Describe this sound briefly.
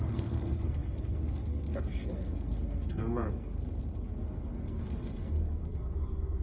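Low, steady engine and road rumble inside the cab of a Mercedes-Benz Axor truck on the move, with indistinct voices over it at times.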